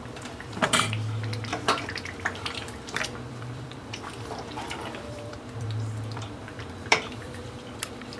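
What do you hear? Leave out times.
A wooden spoon stirring thick tomato-and-meat stew in an aluminium pot: irregular knocks of the spoon against the pot with the wet slosh of the sauce.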